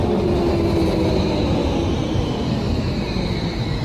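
Electric street tram running along its rails and moving away, its motor whine sliding down in pitch and fading over a steady low rumble.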